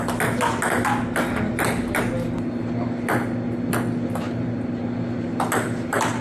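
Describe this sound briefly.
Table tennis ball clicking off paddles and the table in several quick rallies, with short pauses between points. A steady low hum runs underneath.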